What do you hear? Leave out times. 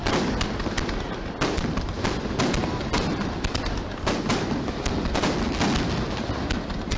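A rapid barrage of aerial firework shells bursting.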